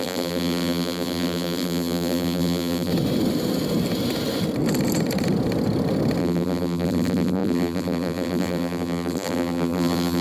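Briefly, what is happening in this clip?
Bicycle riding on a city street: a steady rumble of tyres on the road and passing traffic.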